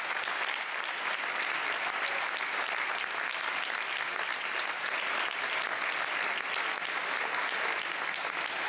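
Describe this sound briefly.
Concert-hall audience applauding: dense, steady clapping with no break.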